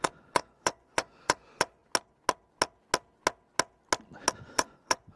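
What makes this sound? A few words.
hammer and chisel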